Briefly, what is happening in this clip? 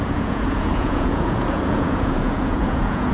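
City street ambience: a steady wash of road traffic noise.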